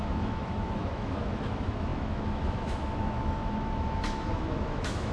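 Steady low rumble with a thin high hum, and three sharp clicks in the second half.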